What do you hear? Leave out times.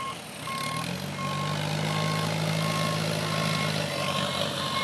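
Rough-terrain forklifts at work.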